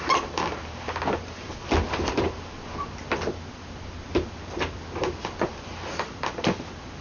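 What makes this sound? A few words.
knocks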